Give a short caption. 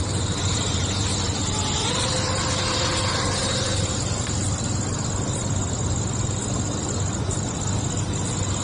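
Crickets chirping in a steady, unbroken high trill.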